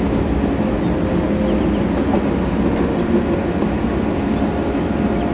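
Steady rumble and hum of running engine-room machinery aboard a ship.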